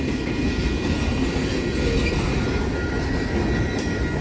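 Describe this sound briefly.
Freight cars rolling through a level crossing, with wheels rumbling and clattering over the rails.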